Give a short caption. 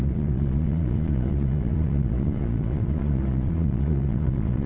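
Steady engine and airflow noise inside a jet airliner's cabin in flight: a low, even rush with faint steady whining tones above it.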